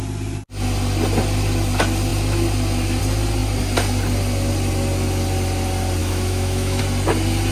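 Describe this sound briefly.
Hitachi mini excavator's diesel engine running steadily under digging load, with scattered short knocks and scrapes as the bucket works soil and roots in the pit.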